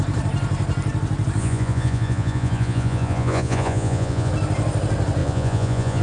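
Motorcycle engine running at a steady speed, its low note pulsing evenly, with a brief rush of noise about three seconds in.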